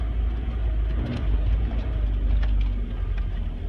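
Low, steady rumble of a truck's engine and tyres on a dirt track, heard from inside the cab, with a few small knocks and rattles from bumps along the way.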